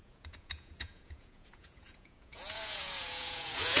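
Bosch GSR 120-LI 12 V cordless drill/driver in first gear driving a large Torx screw into wood: a few light handling clicks, then about two and a half seconds in the motor starts with a whine, and near the end a much louder rapid rattle sets in as the clutch, set to 1, slips.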